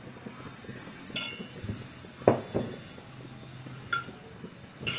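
Metal bowls clinking and knocking as rice flour is tipped from one into another and worked by hand into soaked sago pearls: a few short ringing clinks and a couple of dull knocks.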